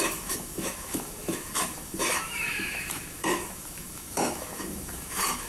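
Steel spoon clinking and scraping against a nonstick kadai as hot milk is stirred, with irregular sharp clinks, the loudest ones a little past the middle and near the end.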